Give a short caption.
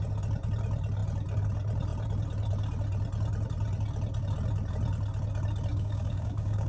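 Chrysler 318 marine small-block V8 in a wooden Chris-Craft runabout idling steadily, heard at the twin transom exhaust outlets, on its first successful run with a new cooling system.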